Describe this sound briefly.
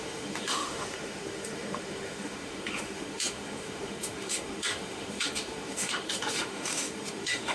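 Metal ladle stirring crabs, shrimp and vegetables simmering in coconut milk in a large metal pot.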